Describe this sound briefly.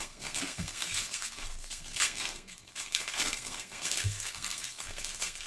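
Foil trading-card pack wrappers crinkling and tearing as they are ripped open by hand, in quick irregular rustles.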